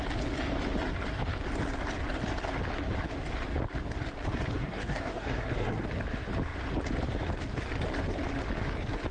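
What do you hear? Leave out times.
Steady wind rush over the microphone with rumble from a mountain bike riding a sandy forest trail at race pace.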